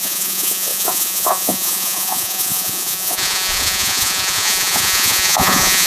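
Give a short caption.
Onion and mixed vegetables sizzling in a frying pan, with a cluster of light clicks of utensils against the pan.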